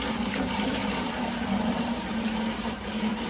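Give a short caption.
Liquid ballast rushing out of a tractor tire's valve, pushed by the air pressure in the tire, and pouring through a hose into a plastic bucket.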